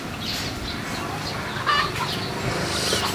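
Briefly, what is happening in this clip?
Chickens clucking in the background.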